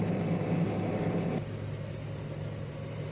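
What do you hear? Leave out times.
John Deere combine harvester running steadily while threshing barley, a constant low hum under a broad mechanical rush.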